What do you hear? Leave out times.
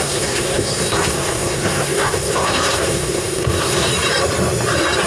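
Slotted spoon stirring thick creamy gravy in a non-stick kadhai, repeated wet swishing and light scraping strokes against the pan with a few small clicks.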